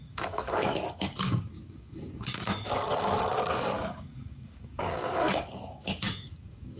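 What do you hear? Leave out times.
Fingerboard (miniature finger-skateboard) clacking on a metal ramp, a rail and a countertop: scattered sharp clicks of the deck and wheels striking and landing.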